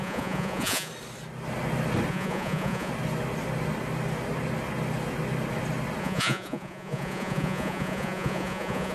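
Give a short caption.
Several short, sharp bursts and clicks from a cordless impact wrench and loose metal parts as the 13 mm bolts holding a 5.7 Hemi's oil pump are run out. A steady low hum runs under them throughout.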